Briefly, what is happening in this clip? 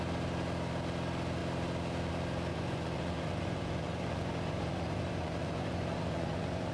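Light aircraft's engine and propeller droning steadily inside the cabin in flight.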